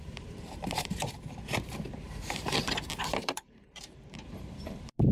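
Metal tools and a threaded caliper piston wind-back tool clinking and rattling against each other in a string of sharp clicks, breaking off about three and a half seconds in; a louder low handling noise starts near the end.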